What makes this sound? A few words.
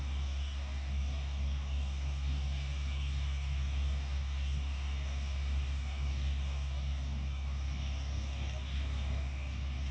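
tipper truck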